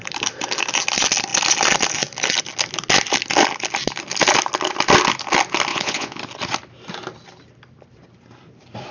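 Foil wrapper of a baseball card pack being torn open and crinkled: a dense crackling that starts just under half a second in, runs for about six seconds and then stops.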